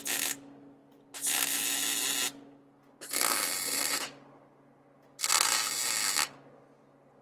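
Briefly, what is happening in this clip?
MIG welder arc welding a steel engine mount to the frame in short passes.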